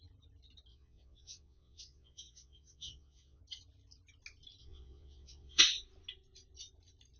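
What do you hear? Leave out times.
Metal parts of a black folding tripod banner stand clinking and clacking as they are handled and adjusted, in scattered clicks and knocks with a few louder clusters.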